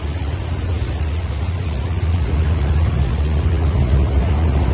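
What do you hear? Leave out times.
Steady high insect chorus.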